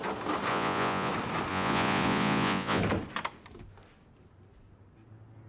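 Metal roll-down security shutter rattling as it is pulled down, growing louder, then hitting bottom with a loud clang about two and a half seconds in, followed by a couple of sharp clicks.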